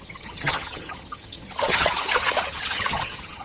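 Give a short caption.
Water splashing as a hooked common carp thrashes at the surface and is drawn into a landing net.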